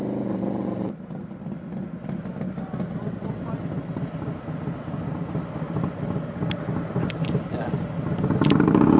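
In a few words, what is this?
motorcycle engine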